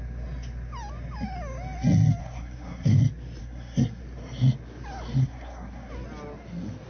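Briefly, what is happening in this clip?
Newborn American bully puppies squeaking and whimpering while nursing: thin, high cries that rise and fall. Mixed in are about five short low thuds.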